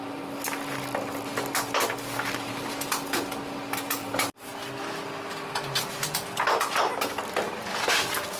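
Carpet-laying work: irregular knocks, clicks and rustles of carpet and tools being handled, over a steady low hum. The sound cuts out sharply a little before halfway, then comes back with a hum at a slightly higher pitch and busier knocking.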